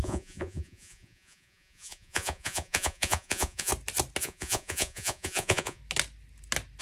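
A deck of oracle cards being shuffled by hand: a quick run of card snaps and clicks, about seven a second, with a short lull about a second in and a brushing sweep near the end.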